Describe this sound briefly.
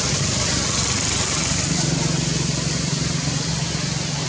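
A steady low mechanical hum, like an engine idling, over a constant hiss.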